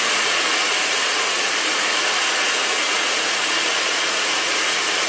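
Handheld hair dryer running steadily, a constant airy hiss aimed at curly hair.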